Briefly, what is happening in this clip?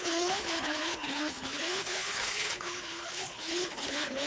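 Drift car engine revving up and down in quick repeated swings as the car slides, with tyre squeal.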